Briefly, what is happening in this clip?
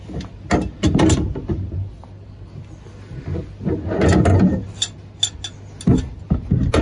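Pliers and a spanner clicking and scraping against the brass nuts of a compression-fitting isolation valve on copper pipe as the nuts are tightened, in irregular bursts of metal clicks.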